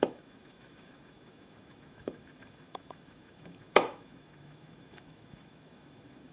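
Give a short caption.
Two guinea pigs chewing and nibbling vegetables from a plate.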